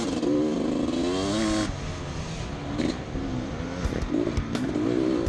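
Gas Gas EC300 two-stroke dirt bike engine, the revs rising and falling in quick surges as the throttle is worked on a rough trail. Sharp knocks and clatters come in the last couple of seconds.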